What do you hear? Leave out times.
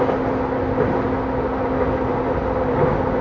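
Interior running sound of a JR East E131 series 600 electric multiple unit, heard from its motor car MoHa E131-614 while under way between stations. The traction motors give a steady hum with a higher tone above it, and short clicks come from the wheels on the track.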